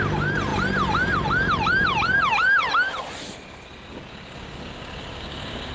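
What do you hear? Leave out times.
Semi-truck air horn blasting loud and long.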